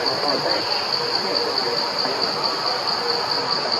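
Insect chorus in the trees: a steady, high, evenly pulsing buzz.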